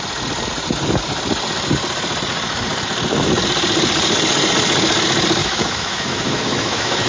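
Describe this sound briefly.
Diesel truck engine idling steadily.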